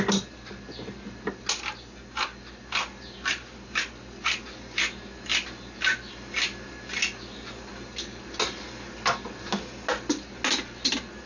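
Manual can opener being cranked around a tuna can: a steady run of sharp clicks, about two a second, that becomes more irregular in the last few seconds.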